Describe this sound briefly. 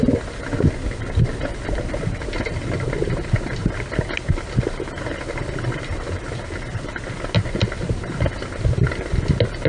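Underwater sound.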